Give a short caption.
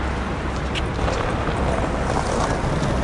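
Steady outdoor rushing noise with a low rumble and a couple of faint clicks.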